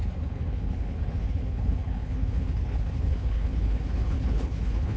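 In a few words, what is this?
tractor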